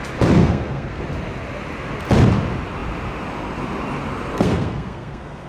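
Aerial firework shells bursting overhead: four loud bangs about two seconds apart, each trailing off in a rolling echo.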